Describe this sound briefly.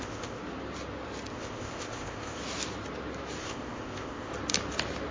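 Rustling of a folded umbrella canopy and small clicks and knocks of its plastic bottle-shaped case as it is handled, over a steady hiss.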